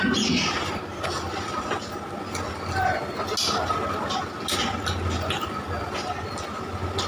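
Eating by hand: fingers mixing rice and curry on a steel plate, with chewing and mouth sounds. It comes as scattered small wet clicks and squishes, the sharpest about three and a half seconds in.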